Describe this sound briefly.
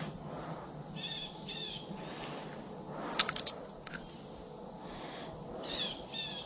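Steady high-pitched insect chorus from the pondside trees and grass, with short chirps repeating in little runs throughout.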